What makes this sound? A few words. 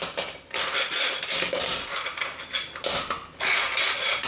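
clam shells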